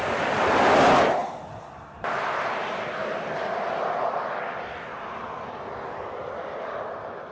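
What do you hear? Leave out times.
A current-generation Land Rover Defender driving past at speed.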